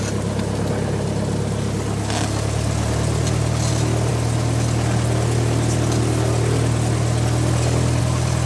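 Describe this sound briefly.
Cessna 172 floatplane's piston engine running steadily at low power, heard from inside the cabin while taxiing on the water.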